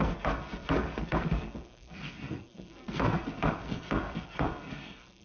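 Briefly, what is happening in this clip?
Silage shaker box (stacked particle-size sieves) being shaken back and forth on a table, the trays knocking and thudding in quick runs with short pauses between sets, as a chopped silage sample is sorted by particle length.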